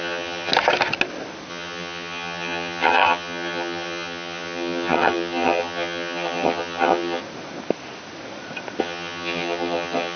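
Footsteps and rustling through dry grass and brush, in short irregular scrapes, with the two loudest rustles about a second and three seconds in.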